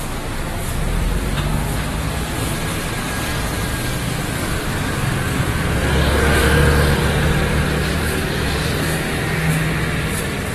Traffic Sound, in a small alley
Sony PCM D50+ Soundman OKM II
Ruifang District, New Taipei City, Taiwan, 5 June 2012, 14:30